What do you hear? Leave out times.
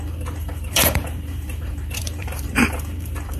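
Veiled chameleon snatching a hornworm and biting into it.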